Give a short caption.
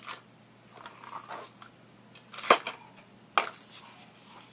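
Close handling noise: scattered clicks, taps and short rustles.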